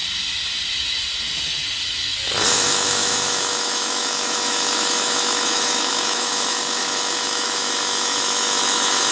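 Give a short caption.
Bairan STW120P waste-oil burner running on air from an external compressor.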